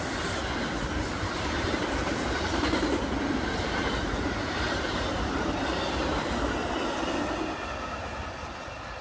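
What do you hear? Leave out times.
Amtrak Auto Train's autorack car carriers passing at speed: a steady rumble of steel wheels on rail with repeated clicking over the rail joints.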